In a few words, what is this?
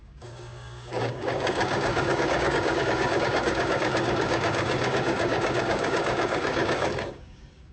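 sewing machine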